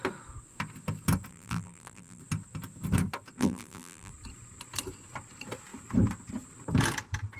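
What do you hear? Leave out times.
A series of scattered clicks and knocks.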